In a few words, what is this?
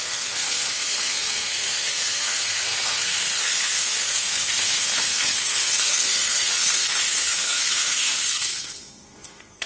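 water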